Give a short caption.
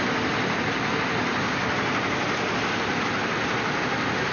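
John Deere 5038 D tractor's diesel engine running loud and steady, close by.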